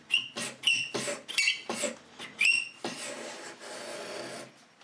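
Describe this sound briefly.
Lie-Nielsen No. 66 beading tool scraping flutes into a small wooden strip, its steel blade drawn back and forth in quick strokes with a scratchy, squeaky sound.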